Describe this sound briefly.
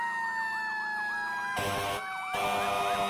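Fire engine sirens.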